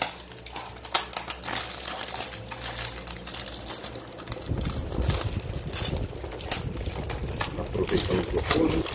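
Packaging crinkling and rustling in irregular bursts as a parcel is unwrapped by hand.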